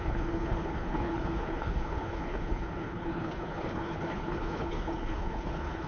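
Steady rumble of wind on the microphone and a bicycle rolling along, with a steady low hum underneath.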